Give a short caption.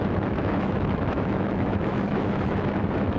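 Quadcopter's motors and propellers buzzing steadily under heavy wind noise on its onboard camera microphone.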